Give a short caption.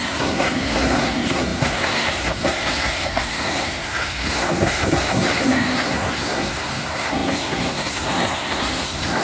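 High-pressure washer spraying water, a steady loud hiss.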